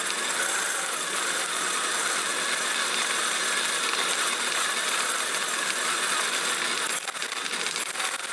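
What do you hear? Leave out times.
Drill press running.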